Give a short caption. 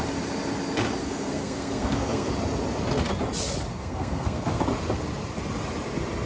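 Lodal side-loader garbage truck's diesel engine running.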